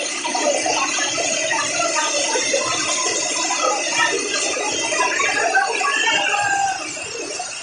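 Many voices overlapping: a crowd shouting and shrieking over a steady hiss. It eases off somewhat near the end.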